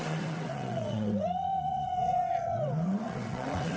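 Newly swapped Nissan RB25 turbocharged straight-six in an R32 Skyline, running and being revved; the revs rise and fall back, then climb again near the end. Near the middle, a long, high held whoop from an onlooker sounds over the engine.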